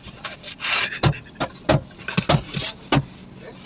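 Cloth wiped over a car windscreen, heard from inside the car: a rubbing swish about a second in, then sharp knocks on the glass, about one every two-thirds of a second.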